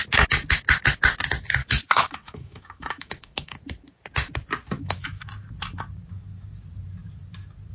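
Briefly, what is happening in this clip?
Plastic toy pieces and packaging being handled.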